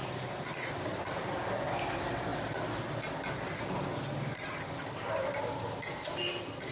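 A steel spatula stirring and scraping against the sides of an aluminium handi pot, with irregular clinks and scrapes, while chicken masala with potatoes sizzles in the pot.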